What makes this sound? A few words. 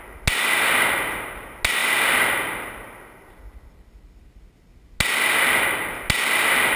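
gunshot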